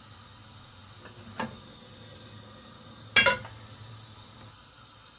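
Aluminium cooking pot knocking against the gas stove's iron grate as it is handled: a light knock about one and a half seconds in, then a sharp, ringing metal clang about three seconds in.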